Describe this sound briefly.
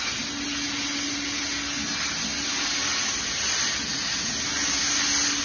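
CNC plasma cutting table: a low machine hum with a few clicks.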